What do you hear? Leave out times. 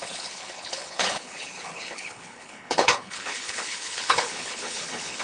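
Stir-frying in a wok over an open flame: a steady sizzle, broken by a few sharp clanks and scrapes of a metal ladle against the wok.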